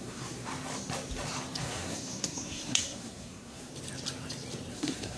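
A person drinking from a plastic water bottle: quiet, with scattered small clicks and one sharper click about three seconds in.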